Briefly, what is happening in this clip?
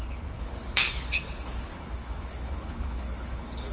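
Outdoor ambience of insects chirping faintly in grass over a steady low rumble.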